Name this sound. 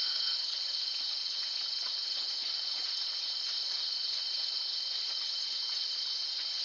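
insects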